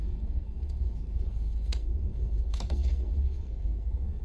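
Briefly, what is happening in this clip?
Steady low rumble of a moving passenger train heard from inside the coach.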